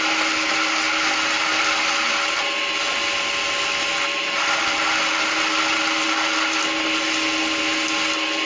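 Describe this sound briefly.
Metal lathe running at a slow spindle speed while a boring bar cuts a bore in an aluminium plate clamped to the faceplate, giving a steady mechanical running sound.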